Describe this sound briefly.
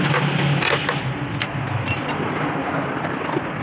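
Scattered clicks and taps of a plastic tail-light housing being handled and worked with a screwdriver.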